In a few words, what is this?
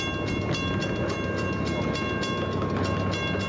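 train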